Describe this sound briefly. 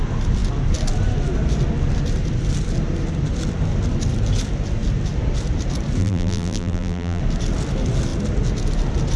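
Quick, irregular clicking of a MoYu AoShi WR M 6x6 speedcube being turned, over a steady low rumble of hall background noise with faint murmuring voices.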